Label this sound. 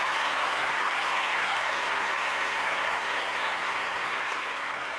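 applause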